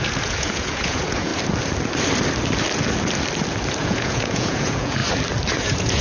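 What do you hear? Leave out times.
Wind buffeting the microphone, with a rumble that swells and fades, and scattered soft clicks and crunches throughout.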